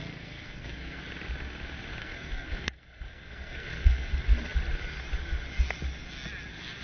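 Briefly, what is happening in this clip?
2005 Suzuki RM250 two-stroke motocross bike's engine running hard and revving up and down as it races over a dirt track, heard through wind buffeting on the mic.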